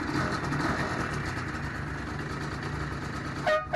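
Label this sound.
quad bike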